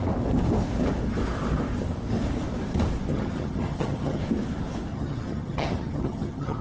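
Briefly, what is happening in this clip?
Grapplers' bodies scuffling and shifting on a padded gym mat, with a few short thumps.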